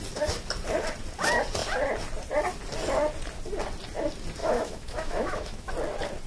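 A litter of six-day-old puppies squeaking and whimpering while they nurse, many short high squeaks overlapping one another.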